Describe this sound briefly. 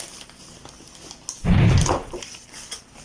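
Black plastic bag sheeting rustling and crinkling as hands shape it around a horned hat.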